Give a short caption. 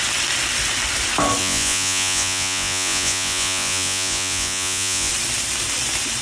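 Smash-burger patties of ground beef and sliced onion sizzling steadily on a hot Blackstone flat-top griddle as they are pressed flat.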